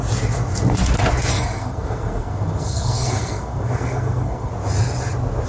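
A shrink-wrapped cardboard power bank box being handled and turned over in the hands. There is a short burst of rustling and clicks just after half a second in, then a few faint crinkles, over a steady low hum.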